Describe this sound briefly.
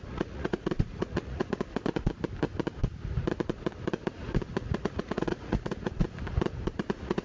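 Fireworks display.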